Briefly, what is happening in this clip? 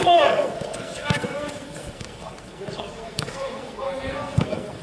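A football being kicked during play.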